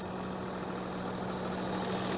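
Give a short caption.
John Deere compact tractor's diesel engine running steadily as it pulls a laser-leveling grading box over infield dirt, growing steadily louder as the tractor comes close and passes right by.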